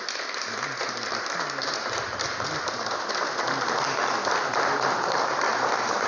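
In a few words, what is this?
applause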